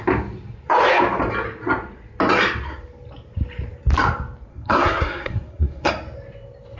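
Metal spoon stirring and scraping macaroni and masala in a metal kadhai: a series of short scraping strokes, roughly one a second, with quiet gaps between.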